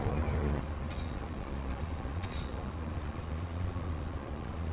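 City road traffic: a steady rumble of buses and cars, with two short high-pitched bursts about one and two and a half seconds in.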